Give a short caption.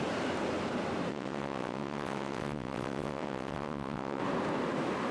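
Blizzard wind blowing steadily with swelling gusts, a few of which buffet the microphone with short low thumps.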